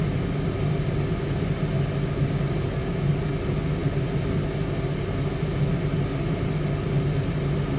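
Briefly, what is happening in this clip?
Tower air fryer oven running: a steady fan whir over a low hum.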